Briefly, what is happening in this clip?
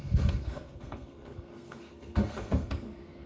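Knocks and thumps of a painted wooden nightstand being tipped, set down and handled.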